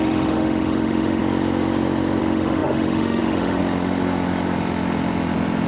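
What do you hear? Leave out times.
Motorcycle engine running steadily under load while climbing a mountain road, its pitch holding level.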